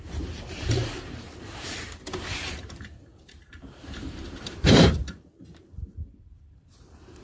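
Rustling and scuffing, then a single short, loud bang about four and a half seconds in.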